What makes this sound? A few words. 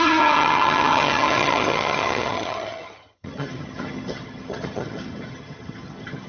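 train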